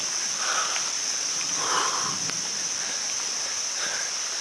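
Crickets in a steady high-pitched chorus over the hiss of rain.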